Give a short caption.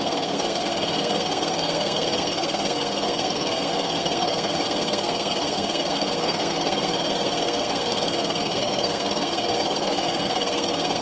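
Cine film projector running: a steady mechanical whir and rattle that holds at one pitch and level throughout.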